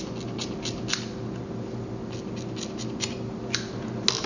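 Hair-cutting scissors snipping through lengths of a long curly wig: a run of short, quick snips, thickest in the first second, then a few more spread out.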